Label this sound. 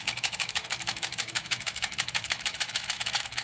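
toy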